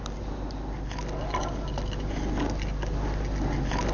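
Pocket knife scraping and shaving the outside of a pine-wood shepherd's flute to thin it: faint, irregular small scrapes and clicks that grow slightly louder as the paring gets going.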